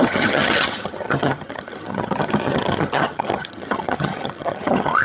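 A cardboard trading-card box being opened by hand: packaging and paper rustling and crinkling, with several sharp knocks as it is handled. A short rising whistle comes near the end.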